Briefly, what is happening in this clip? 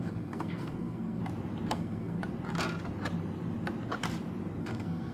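Scissors cutting through a plastic CD.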